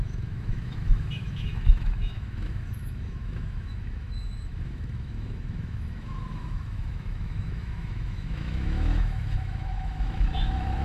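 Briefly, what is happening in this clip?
Motorcycle engine running in street traffic.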